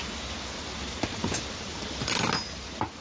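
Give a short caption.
Handling sounds of a pine board and a metal circle-cutting jig on a workbench.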